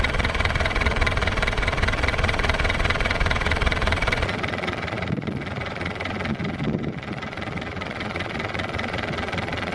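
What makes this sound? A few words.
diesel engine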